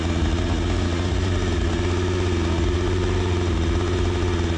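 Husqvarna two-stroke chainsaw engine running at a steady, fairly even speed.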